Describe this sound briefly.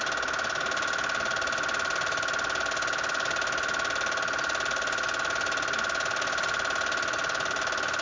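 Film projector running: a steady mechanical whirring clatter with a constant high whine.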